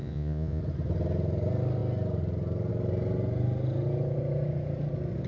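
ATV engine running as the four-wheeler rides past close by, its pitch rising about half a second in as it speeds up, then holding steady.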